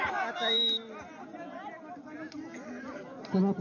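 Crowd of spectators shouting loudly for about the first second, then many voices chattering.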